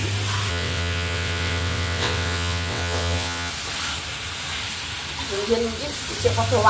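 Chicken wings frying in a thick spiced sauce in a wok: a steady sizzle while a spatula stirs and scrapes through the pan.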